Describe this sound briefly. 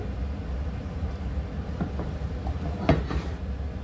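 A utensil scraping and spreading mashed potato in a dish, with two sharp knocks against the dish and a few lighter taps, over a steady low hum.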